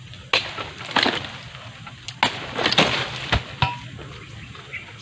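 Long-handled harvesting blade chopping into the stalk of a ripe oil palm fruit bunch on a low palm: two sharp strikes about two seconds apart, with cracking and rustling of fronds and fibre after each. A dull thud about three seconds in as the cut bunch drops.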